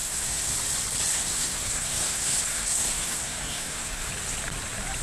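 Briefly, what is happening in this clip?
Outdoor rice-field ambience: a steady high hiss with a few light ticks and rustles, over a low wind rumble on the microphone.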